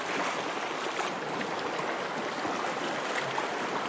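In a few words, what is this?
surf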